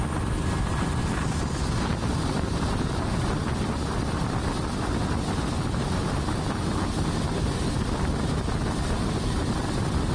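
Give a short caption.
Motorboat engine running steadily under way, with wind noise on the microphone.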